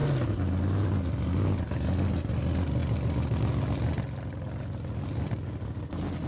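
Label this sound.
car engine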